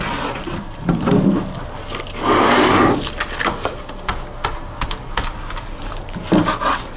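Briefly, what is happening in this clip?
Hand work laying up fibreglass: a brush working resin into glass mat over timber.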